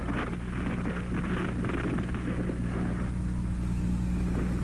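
A loud, steady engine drone.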